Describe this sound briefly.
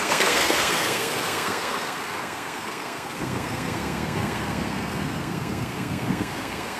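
Ocean surf washing up the beach on a rising tide.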